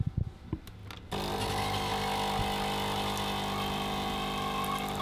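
A few short knocks, then about a second in a coffee machine's pump starts and runs with a steady mechanical hum as coffee pours into the cup.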